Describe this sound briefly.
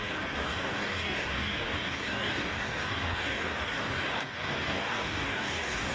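Freight train's boxcars and tank cars rolling past close by: a steady noise of steel wheels running on the rails.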